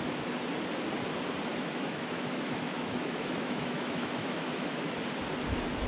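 Steady rush of a river flowing over a shallow riffle. Near the end, wind starts rumbling on the microphone.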